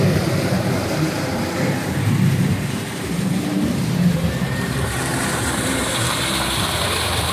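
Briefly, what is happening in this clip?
Artificial indoor waterfall pouring into a rock pool.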